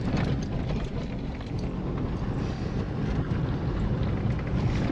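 Cabin noise of a small Nissan car driving slowly over a rough gravel and dirt track: a steady low rumble of engine and tyres, with a few faint clicks and rattles.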